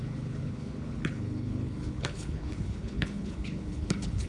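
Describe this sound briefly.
Basketball dribbled on a concrete driveway.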